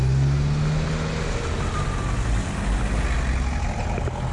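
A road vehicle's engine running steadily over road noise, its low hum dropping slightly in pitch in the first second or so.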